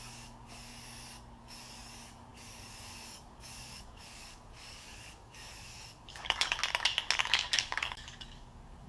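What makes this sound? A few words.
spray paint can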